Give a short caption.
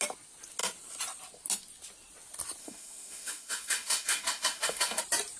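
Eating noises: metal spoons clicking in a plastic bowl.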